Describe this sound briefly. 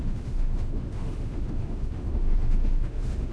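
Railway carriage running along the track, heard from inside the compartment: a steady low rumble with scattered light clicks.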